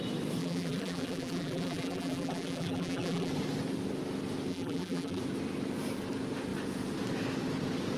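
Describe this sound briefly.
A steady low mechanical drone: an engine-like hum with a hiss over it, unchanging throughout.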